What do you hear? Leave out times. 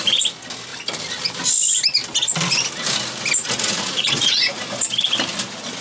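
Caged canaries giving short, scattered high chirps and calls, with wing flutters and small taps as a bird flits and hops between perches in its wire cage.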